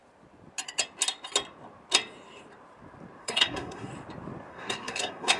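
Irregular metallic clicks and knocks from a microwave dish antenna's mount as its vertical (elevation) alignment is adjusted by hand, a few clicks half a second in short clusters.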